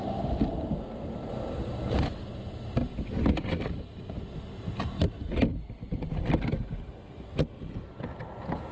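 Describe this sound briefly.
Traxxas Slash Ultimate RC truck running fast on pavement, a loud rush of wind and tyre noise with a falling whine from its brushless motor as it slows.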